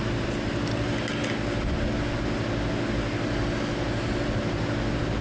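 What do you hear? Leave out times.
Steady machine hum.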